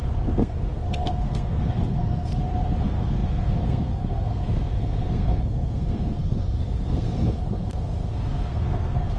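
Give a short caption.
Wind buffeting the microphone of a camera carried on a moving bicycle, a loud, steady low rumble.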